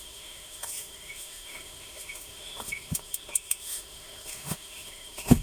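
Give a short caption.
A steady high trill of night insects.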